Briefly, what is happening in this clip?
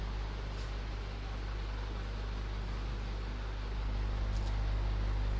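Steady low rumble over even background noise, with no barking or voices.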